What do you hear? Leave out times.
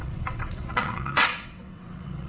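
A few sharp metallic clinks and taps as a syringe needle is touched to a large copper coin and the syringe is set down on the table.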